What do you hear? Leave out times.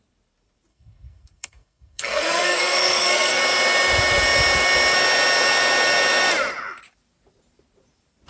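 Small hobby heat gun blowing hot air onto heat-shrink tubing.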